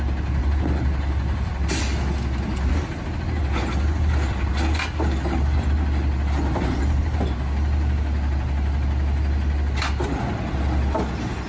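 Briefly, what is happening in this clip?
Automated side-loader garbage truck running steadily while its arm lifts and dumps wheeled carts into the hopper.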